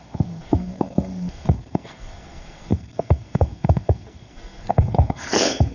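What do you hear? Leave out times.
Stylus tapping and scraping on a tablet screen while handwriting, a quick, irregular run of light clicks and thumps.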